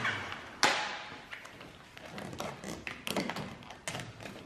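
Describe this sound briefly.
Handheld heat gun running, a steady blowing hiss over its motor hum, as it warms vinyl tint film to soften it for stretching.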